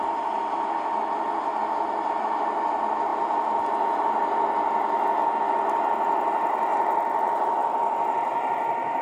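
O scale model diesel locomotives running past on three-rail track: a steady mechanical running noise from motors and wheels with a constant whine, growing a little louder as the locomotives pass close.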